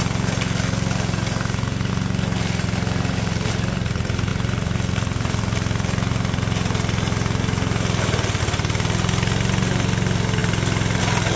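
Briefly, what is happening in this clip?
Engine of a tracked remote-controlled mower running steadily as it cuts tall grass, its pitch dipping briefly a few times under load.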